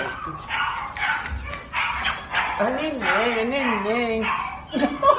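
A pit bull vocalizing with a wavering call that rises and falls in pitch for about two seconds past the middle, mixed with a woman's laughter and shouted "No!".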